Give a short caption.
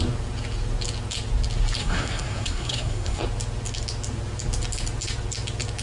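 Paper casing being peeled and torn off a small silicone rubber mould by hand: scattered crinkles, light tearing and small clicks.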